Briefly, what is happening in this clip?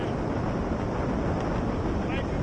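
Steady, loud wind noise from the airflow over a camera microphone under an open parachute canopy.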